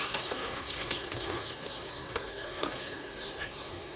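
Dry-fried beetles clattering as they are tipped from a pan into a stainless steel pot: a sharp rattle at the start, then scattered clicks. Birds chirp in the background.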